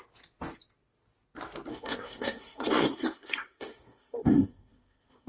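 A dry-erase whiteboard being wiped clean with an eraser: a quick run of rapid scrubbing strokes for a couple of seconds, then two dull thumps.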